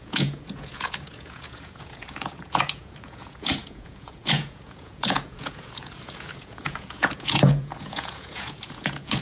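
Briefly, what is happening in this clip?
A large mass of thick mixed slime being kneaded, squeezed and stretched by hand in a glass bowl: irregular sticky pops and crackles, some close together, with soft squishing between.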